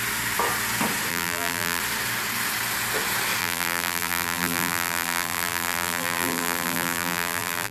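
Thin tuile batter of flour, oil and water sizzling steadily in a hot frying pan as it bubbles into a lacy wafer. Two light knocks come about half a second in, and the sizzle cuts off suddenly near the end.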